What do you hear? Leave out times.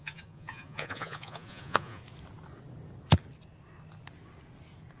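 Alcohol fuel squirted from a squeeze bottle into the titanium burner cup of a Vargo Triad stove: faint drips and trickling with small light ticks.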